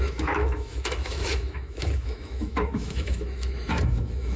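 Clothes being pushed by hand into a front-loading washing machine: fabric rustling and rubbing, with a few short knocks against the machine's drum and door opening.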